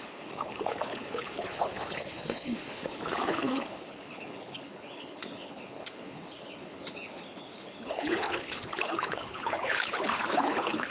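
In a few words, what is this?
kayak paddle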